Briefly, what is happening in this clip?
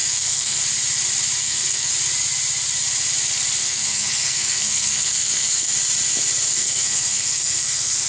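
Lego Technic 42009 Mobile Crane's Power Functions motor and gear train running steadily as the boom is lowered, a high whir with a faint low hum.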